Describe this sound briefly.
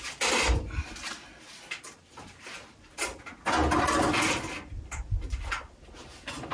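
Granite stones scraping and knocking against the stone wall as they are shifted and set into place: irregular grating scrapes and knocks with short pauses between.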